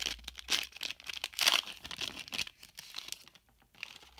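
Foil wrapper of a trading-card pack being torn open and crinkled by hand, a dense crackle that thins out and fades about three seconds in.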